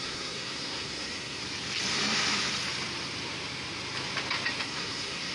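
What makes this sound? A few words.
off-road vehicle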